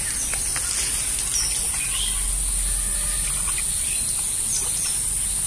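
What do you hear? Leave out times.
Pond-side ambience: a steady high-pitched insect buzz with short bird chirps here and there, and faint drips and splashes as a wet cast net is hauled up out of the water by hand.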